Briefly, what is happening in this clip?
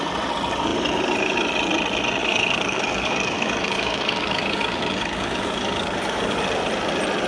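Radio-controlled scale model tanks running, their onboard sound units playing engine sounds through small speakers. The engine note comes and goes in stretches as the throttle changes, with a higher whine at times.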